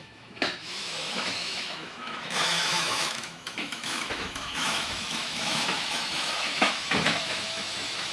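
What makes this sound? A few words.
toy truck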